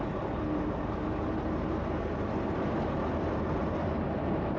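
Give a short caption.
Steady engine and road noise of a semi-truck heard inside its cab.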